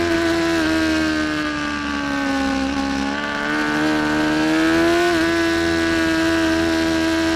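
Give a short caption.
Onboard sound of a 600 cc Supersport racing motorcycle engine running hard at high revs. The pitch climbs through the gears with a few quick upshift steps.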